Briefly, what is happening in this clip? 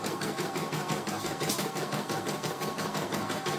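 CNY E900 computerized embroidery machine stitching a design: rapid, even needle strokes over a steady motor hum.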